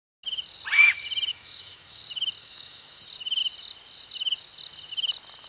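Evening chorus of crickets and other insects: a steady high trill with a separate chirp repeating about once a second, starting about half a second in. About a second in, a brief rising call cuts across it, the loudest sound.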